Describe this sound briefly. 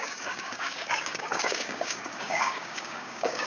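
Pit bulls play-wrestling, making dog vocal sounds.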